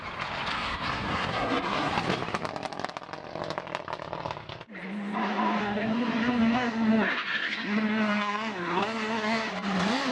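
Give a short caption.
Rally cars driven flat out on a tarmac stage, one after another, with abrupt cuts between the passes. Each engine's pitch climbs and drops back through the gear changes.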